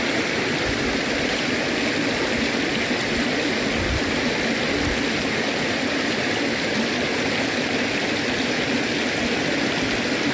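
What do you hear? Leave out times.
A shallow river running steadily over rocks, low after a three-month dry season.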